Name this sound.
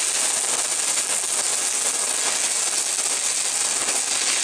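stick welder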